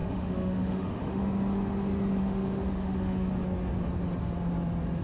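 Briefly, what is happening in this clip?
Kawasaki Z900 inline-four engine through an Ixil SX1 full exhaust while riding.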